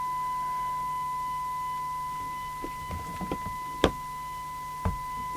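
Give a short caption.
A steady, high, pure test tone from a CB radio receiver's audio output, the demodulated signal-generator tone used for a SINAD sensitivity test.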